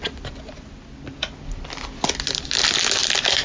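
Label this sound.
card pack wrapper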